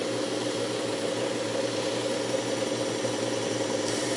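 Work Sharp Ken Onion Edition knife sharpener with the Blade Grinding Attachment running steadily, its coarse 120-grit belt grinding the steel spine of a paring knife down to re-form a broken tip. A steady motor hum under an even grinding hiss that turns a little brighter about four seconds in.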